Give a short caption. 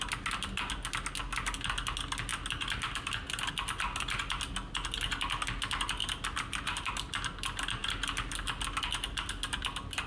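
Typing on a MKF14S Bossmonster TFG mechanical keyboard with pink speed switches: a few scattered keystrokes.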